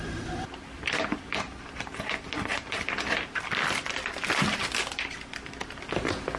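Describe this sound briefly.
A light click of a lid set on an enamel pot.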